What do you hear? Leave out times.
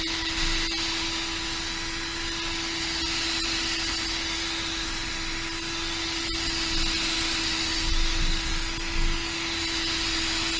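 Power drill running steadily, spinning a 3M restoration kit pad against a plastic motorcycle windscreen: an even motor whine under a high hiss of the pad on the plastic, swelling and easing a little as the pressure changes.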